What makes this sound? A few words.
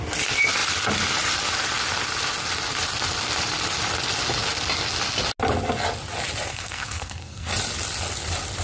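frying pan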